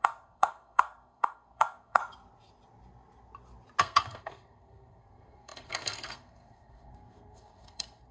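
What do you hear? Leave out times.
Plastic toy fruit pieces being handled and knocked together on a plastic cutting board: many light plastic clicks and taps, some in quick runs.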